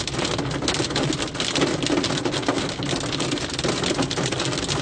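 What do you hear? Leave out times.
Heavy rain drumming on a car's roof and windshield from inside the moving car: a dense, steady patter of countless drops that holds at the same level throughout.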